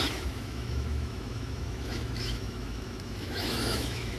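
Traxxas Maxx V2 RC monster truck's brushless electric motor and tyres churning through grass in a few short bursts as the truck spins out, over a steady low hum.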